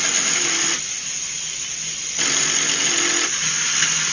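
LEGO Technic motors and gear trains of an automated LEGO loom whirring as the loom runs. The motors work in spells: the whir eases off about a second in and picks up again a second and a half later.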